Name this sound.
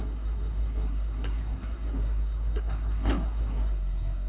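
excavator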